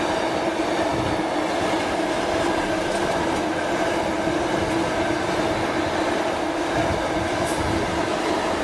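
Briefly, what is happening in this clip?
A Class 66 diesel locomotive passes close with its two-stroke engine working.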